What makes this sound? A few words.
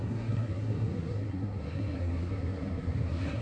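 car engine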